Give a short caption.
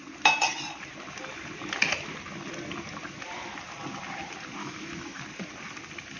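Metal spoon stirring thick rice porridge in a steel bowl, clinking against the bowl with a bright ring.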